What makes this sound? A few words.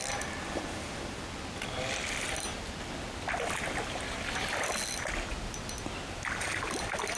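fish splashing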